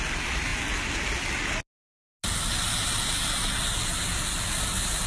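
Muddy monsoon floodwater rushing down a rocky slope and over a waterfall: a steady, loud wash of noise that drops out completely for about half a second at a cut, then resumes with more hiss.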